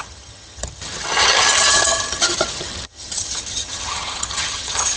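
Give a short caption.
A chef's knife chopping pecans on a wooden cutting board.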